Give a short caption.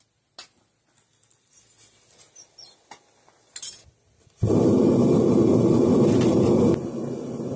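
A metal-melting furnace's burner and blower running with a steady rushing noise and a faint hum.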